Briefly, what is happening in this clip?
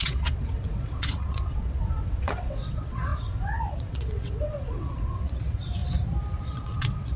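Sharp clicks and light scraping of a small knife peeling garlic and shallots by hand.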